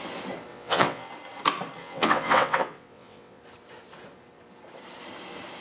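Cotton fabric rustling and crinkling as it is pulled out from under an industrial sewing machine's presser foot and handled. There are a few quick, sharp rustles from about one to three seconds in, over a steady low hum that fades after them.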